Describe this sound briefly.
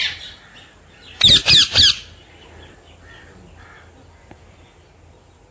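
Rose-ringed parakeets calling.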